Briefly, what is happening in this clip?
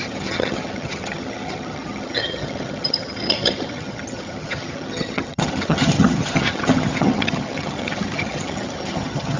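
A horse's hoofbeats on sand arena footing.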